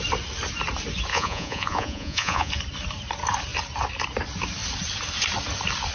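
A person chewing food close to a clip-on microphone: faint, irregular crunching and mouth clicks, with a sharper click about five seconds in.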